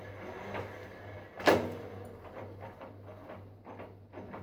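Milling machine running with a steady low hum while a tap is worked into a hole in a steel workpiece. A single sharp clack comes nearly two seconds in, followed by a run of light quick clicks.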